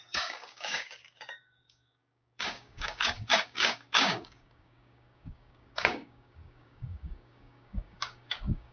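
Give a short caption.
Cordless power tool running in short bursts as it undoes bolts on a dirt bike frame.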